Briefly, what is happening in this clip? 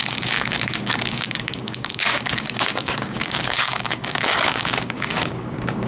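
Foil wrapper of a basketball trading card pack crinkling as it is torn open by hand and the cards are slid out.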